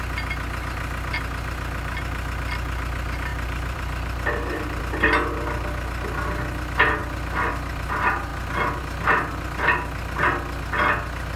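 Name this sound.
shackle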